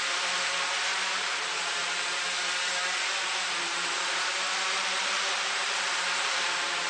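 Homebuilt Arduino-based AeroQuad quadcopter's four motors and propellers running, a steady, loud buzzing whine with little change in pitch.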